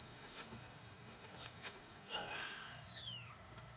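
Stovetop whistling kettle whistling on a gas burner: one steady high note that, about three seconds in, slides down in pitch and dies away as the steam eases.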